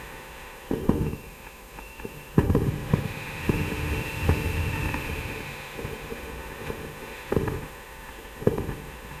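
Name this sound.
wind noise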